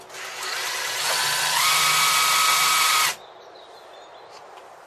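A small power-tool motor whirs for about three seconds, steps up in pitch about halfway through, then stops abruptly. A sharp click comes right at the start.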